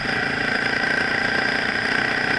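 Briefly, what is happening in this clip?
Motorcycle engine running as the bike is ridden.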